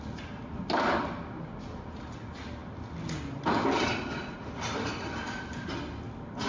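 One sharp knock about half a second in, followed by several shorter bursts of clatter and handling noise on a workbench.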